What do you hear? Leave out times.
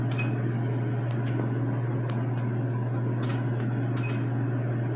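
Precision Matthews PM935TV milling machine running with a steady low hum, with a scattering of light, sharp clicks on top.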